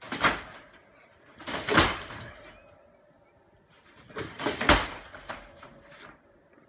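Wire dog crate rattling as a bulldog inside moves against it: three sharp rattles about a second and a half apart, then a fainter one, with quiet in between.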